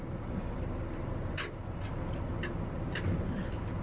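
Steady low rumble of a motor vehicle, with a few short sharp clicks or knocks, two of them about a second and a half and three seconds in.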